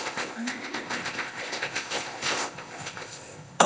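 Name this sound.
paper bag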